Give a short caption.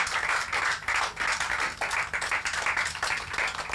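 Congregation applauding.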